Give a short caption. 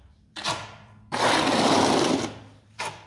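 Steel notched trowel scraping tile adhesive across the ribbed back of a ceramic floor tile, combing it into ridges.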